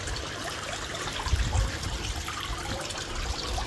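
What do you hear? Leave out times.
Water splashing and trickling steadily into a garden koi pond from a waterfall spout. A few low thumps come through.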